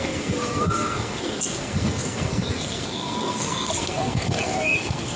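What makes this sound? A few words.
birds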